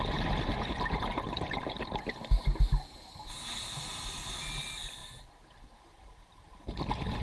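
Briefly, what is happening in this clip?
Scuba diver breathing underwater through a regulator: about four slow breath cycles of regulator hiss and rushing exhaled bubbles.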